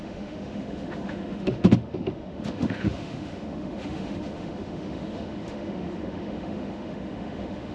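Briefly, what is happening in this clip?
A vehicle's cab noise as it drives slowly: a steady low rumble.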